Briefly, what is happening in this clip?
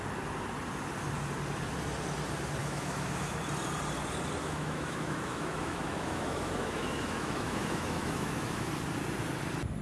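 Steady roar of a Boeing 747 freighter's jet engines at takeoff power, heard from a distance during its takeoff roll and lift-off, mixed with the noise of cars passing on a road close by.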